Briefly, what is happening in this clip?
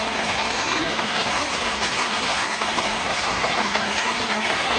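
Loaded freight cars, covered hoppers and tank cars, rolling past at speed: a steady rush of steel wheels on the rails.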